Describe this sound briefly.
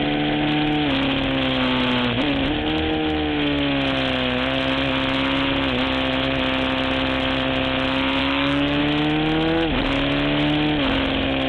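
Onboard sound of an Aprilia SXV supermoto's V-twin engine: running low and quiet with a brief throttle blip.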